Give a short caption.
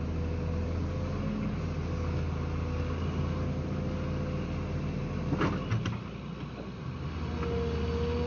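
Heavy diesel engines of an excavator and a Caterpillar D7F bulldozer working under load as the excavator drags the bogged dozer out on a chain, the dozer's tracks helping. Steady engine note with a whine that wavers slightly in pitch, and a few sharp knocks along the way.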